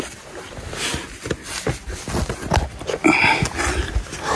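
Boots and hands scuffing and knocking against rock during a steep rock scramble, with rubbing from the hand-held phone; irregular scrapes and taps, the loudest a sharp knock a little past halfway.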